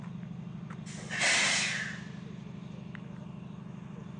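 CSX SD40-3 locomotive's EMD 16-cylinder two-stroke diesel idling with a steady pulsing rumble, while the train is tied down. About a second in, a short loud blast of hissing compressed air cuts across it and dies away within a second.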